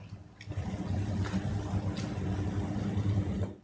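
A low, steady rumble with a faint constant hum over it, starting about a second in and cutting off abruptly shortly before the end.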